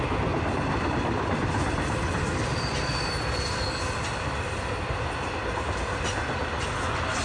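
Long Island Rail Road bi-level passenger coaches rolling past at speed: a steady loud rumble of steel wheels on rail with clattering over the joints. A thin high wheel squeal comes in briefly near the middle.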